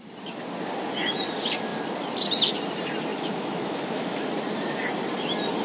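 Outdoor nature ambience fading in from silence: a steady low background rush with scattered short bird chirps and calls, a brief cluster of louder chirps near the middle.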